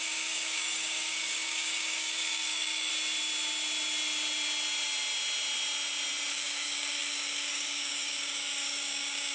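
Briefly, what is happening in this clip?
Homemade electric ducted fan, a brushless motor spinning two fan rotors inside a duct with stator vanes, running steadily at high speed: a loud, high-pitched whine over a rush of air.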